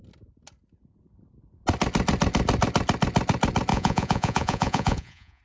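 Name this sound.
machine gun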